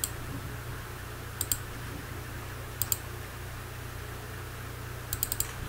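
Computer mouse button clicking quietly: three quick double clicks about a second and a half apart, then a fast run of four clicks near the end, over a steady low hum.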